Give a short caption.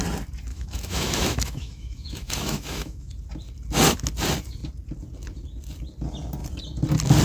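Scattered scrapes and knocks of a hand ratchet working the oil pan drain plug loose.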